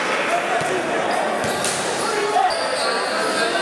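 Live basketball game in a large, echoing gym: a ball bouncing on the hardwood court a few times amid players' shouts and spectators' chatter.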